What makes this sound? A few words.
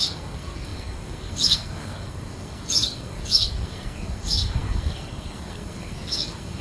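bird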